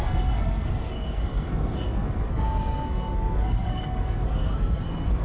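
A train running past: a steady low rumble with faint thin whines over it, one clearer about halfway through.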